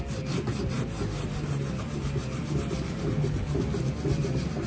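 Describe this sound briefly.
Green abrasive scrub pad rubbed back and forth in quick strokes over soapy, spray-painted rubber dash trim, wet-scuffing the glossy paint down to a matte finish.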